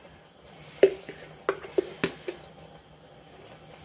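A spoon knocking and scraping against a mayonnaise jar while scooping mayonnaise out: about five sharp clicks with a brief ring, bunched between about one and two and a half seconds in.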